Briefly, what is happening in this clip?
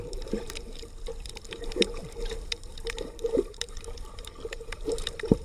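Underwater ambience heard through an action camera's sealed waterproof housing: water sounds with a faint steady hum and many scattered sharp clicks and crackles.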